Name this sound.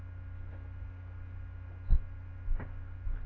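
electrical hum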